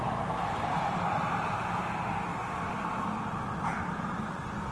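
Steady road-traffic noise, the hum of passing vehicles' tyres and engines, easing off slightly toward the end.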